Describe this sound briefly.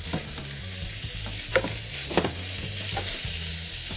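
Ground chicken filling with diced bell peppers sizzling in a non-stick frying pan while a wooden spatula stirs it, giving irregular light knocks and scrapes against the pan, over a low steady hum.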